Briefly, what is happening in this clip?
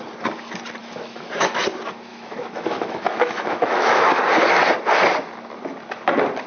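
Handling sounds of a moulded paper-pulp packing tray holding an SMC filter-regulator-lubricator unit.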